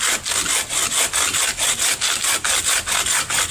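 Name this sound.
buck saw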